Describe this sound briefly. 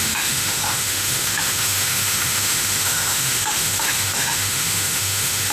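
Sliced onions, green chillies and curry leaves sizzling in hot oil in a frying pan as they are sautéed, stirred with a steel spoon that clicks and scrapes against the pan a few times.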